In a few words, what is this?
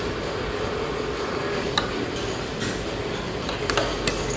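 crawling baby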